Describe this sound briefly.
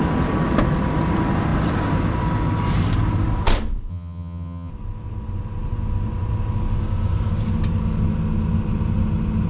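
John Deere 180G excavator's diesel engine idling steadily.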